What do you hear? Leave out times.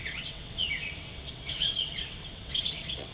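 Several songbirds singing and chirping continuously, their short chirps and trills overlapping, a little louder now and then, over a steady low rumble.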